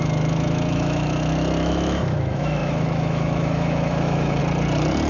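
Motorcycle engine running steadily, its note breaking briefly twice.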